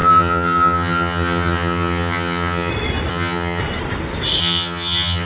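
Steady low rumble of road traffic, with faint high bird chirps and whistles now and then.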